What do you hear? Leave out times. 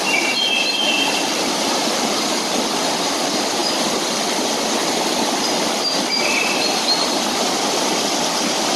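A shallow river rushing over boulders in small cascades: a steady, even rush of water.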